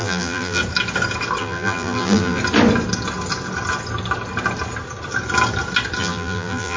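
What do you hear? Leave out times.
Kitchen tap water running into a stainless steel sink.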